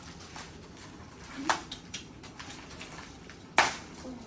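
Packaging rustling and crinkling as a small present is unwrapped by hand, with scattered light crackles and two sharper cracks, about one and a half seconds in and near the end.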